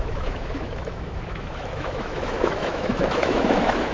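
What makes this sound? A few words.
ocean waves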